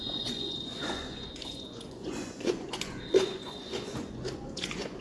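Close-miked chewing and wet mouth sounds of a person eating rice and fish curry by hand, with the soft squish of fingers mixing rice in the curry and a string of small clicks and smacks, the sharpest about two and three seconds in.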